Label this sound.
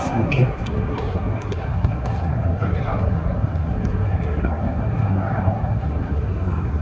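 tennis ball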